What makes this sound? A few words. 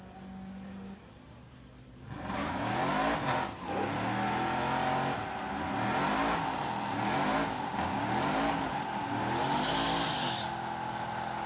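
truck engine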